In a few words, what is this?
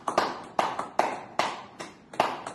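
clapping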